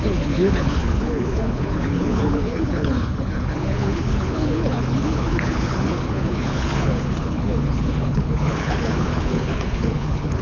Pirita Beach Tallinn, sunny day activity
recording from the Sonic Surveys of Tallinn workshop, May 2010
Tallinn, Estonia, 21 May 2010, ~01:00